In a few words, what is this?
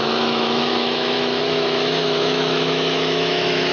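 diesel truck engine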